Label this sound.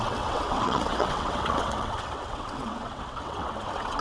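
waves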